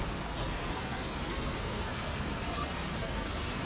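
Small waterfall pouring down a rock face: a steady, even rush of water.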